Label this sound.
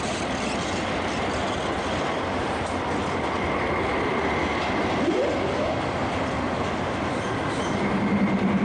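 freight train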